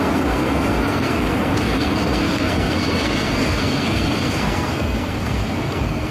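Passenger train running along an elevated viaduct, a steady rumble of wheels on rail, with a thin high wheel squeal from about one and a half seconds in until about four and a half seconds in.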